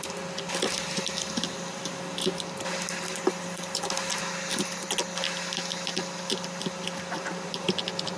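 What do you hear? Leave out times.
Many quick, irregular clicks and taps of small hand tools on a phone during an iPhone back-glass repair, over a steady electrical hum from bench equipment.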